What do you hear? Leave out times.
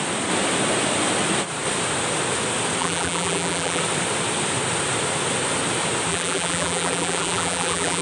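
Small rocky waterfall with a steady rush of white water tumbling over boulders.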